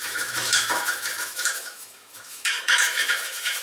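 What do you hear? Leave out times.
Steel hex key working socket cap screws in an aluminium plate: quick metallic clicks and scraping as the key turns in the screw heads.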